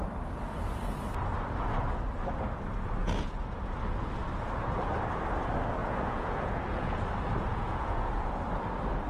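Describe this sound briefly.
Steady road-traffic noise mixed with low wind rumble on the microphone of a moving bicycle.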